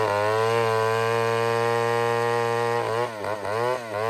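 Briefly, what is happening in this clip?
Old Pioneer two-stroke chainsaw idling.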